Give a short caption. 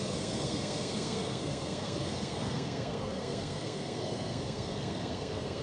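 E5 series Shinkansen train pulling into the station, its cars rushing and rumbling past as it slows, the noise slowly easing off.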